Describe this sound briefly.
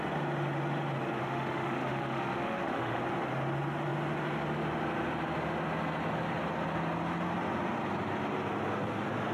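Diesel engine of an RTS-style transit bus running as it pulls through an intersection, its pitch rising and falling as it accelerates, over street traffic.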